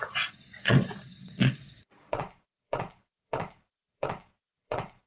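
Footsteps of a person walking: a few louder thuds in the first two seconds, then evenly spaced lighter steps, about one and a half a second.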